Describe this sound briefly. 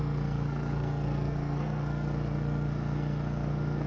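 Small gas engine of a Champion 27-ton log splitter running steadily.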